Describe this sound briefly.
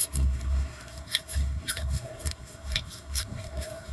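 Hands rubbing and rolling an egg between the palms: a fast run of dry scrapes and clicks, with soft low thumps as the hands press together.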